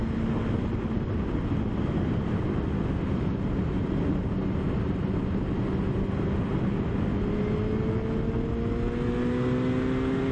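2015 Suzuki GSX-R1000's inline-four engine running at road speed under wind and road noise. The engine note climbs slowly over the last few seconds as the bike gently gains speed.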